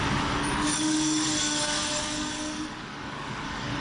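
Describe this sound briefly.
Madrid Metro Serie 8400 electric train running along the platform, its motors whining in rising and falling pitch sweeps over a steady rumble.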